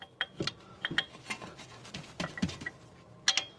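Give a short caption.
Irregular metal clinks and knocks, some ringing briefly, as a steering knuckle and wheel hub assembly is worked into place on the car.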